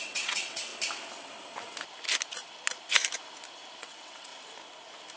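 Short, sharp scrapes of a ferrocerium fire-starter rod being struck, throwing sparks onto tinder to light a fire in a steel fire stand. There are a few light ones, two strong strikes in the middle, and one more near the end.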